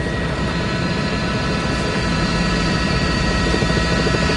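News helicopter in flight: steady rotor and engine noise, with a fast low flutter from the blades under a steady whine.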